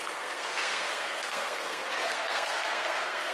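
Steady hiss of ice hockey play in a rink: skate blades scraping the ice, with a few sharp clicks from sticks and puck.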